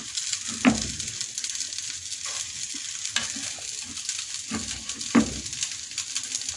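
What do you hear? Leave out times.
Rice frying and being stirred in a hot stone-coated frying pan: a steady light sizzle, broken by scattered scrapes and knocks of the spoon and spatula against the pan.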